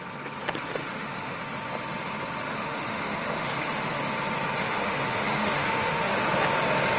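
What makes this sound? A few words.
sprayer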